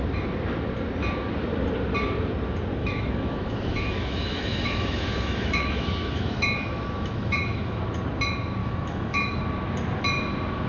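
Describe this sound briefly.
A train rolling past on the rails with a steady low rumble.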